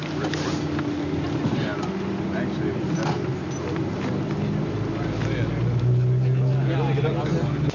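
Car engines running at low speed with a steady low hum that grows louder toward the end, while voices of roadside onlookers are heard faintly over it.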